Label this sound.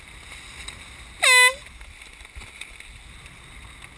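air horn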